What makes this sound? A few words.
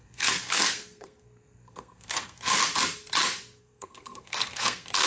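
impact driver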